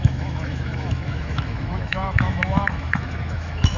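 Short, high shouts from players on an outdoor football pitch, bunched about halfway through. There are a few sharp thuds: two at the start and one near the end.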